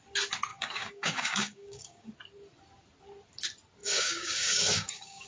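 Plastic soda bottle of Sprite having its screw cap twisted open, with a quick run of clicks and cracks in the first second or so. About four seconds in, the fizzy soda is poured into a glass with about a second of loud fizzing splash.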